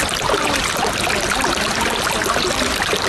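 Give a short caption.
Steady sound of running water, a trickling stream.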